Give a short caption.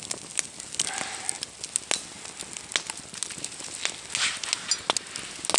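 Wood campfire crackling.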